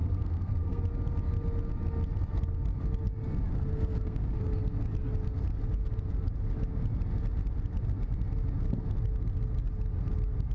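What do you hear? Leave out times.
Airbus A320 cabin noise heard next to the wing during final approach and landing: a steady jet engine and airflow rumble with a held, slightly wavering hum.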